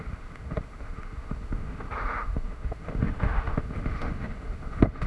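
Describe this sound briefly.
Mountain bike riding down a rough dirt forest trail: wind rumbling on the microphone over the rattle and clatter of the bike on bumps and roots, with sharp knocks now and then.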